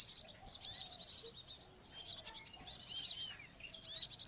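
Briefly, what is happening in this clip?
Bird-lure recording of konin sunbirds calling excitedly: dense, rapid high-pitched twittering in long runs broken by short pauses, with a few lower swooping notes mixed in.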